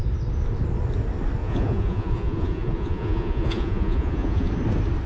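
Steady wind rumble on an action camera's microphone while riding an e-bike, mixed with tyre noise on the paved cycle path and a few small rattles and clicks.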